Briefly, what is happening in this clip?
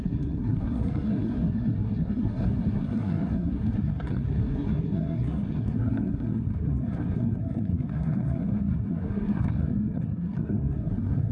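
Steady low wind rumble on the microphone of a bike-mounted camera while riding along a road, mixed with tyre and road noise.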